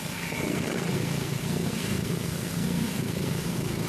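Domestic cat purring faintly and steadily while being stroked, the purr starting about half a second in.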